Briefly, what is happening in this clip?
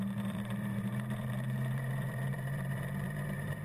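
Motorcycle engine running hard at speed, carrying rider and passenger, its note mostly steady.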